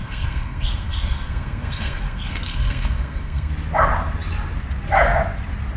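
A dog barking twice, a little over a second apart, in the second half, over a low steady outdoor rumble, with faint high chirps earlier on.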